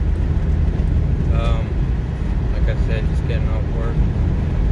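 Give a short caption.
Steady road and engine rumble inside a car's cabin at highway speed, with short snatches of speech over it.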